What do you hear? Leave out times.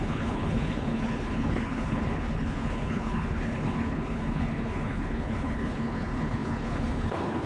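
Steady mechanical rumble and hiss with a thin steady whine.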